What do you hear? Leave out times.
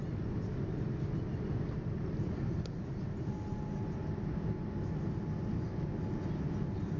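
Steady cabin noise inside a Boeing 787-9 airliner in flight: a deep, even rumble of its Rolls-Royce Trent 1000 engines and the airflow.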